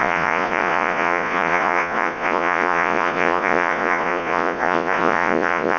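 Audience applauding: many hands clapping in a dense, even patter that starts all at once and holds steady.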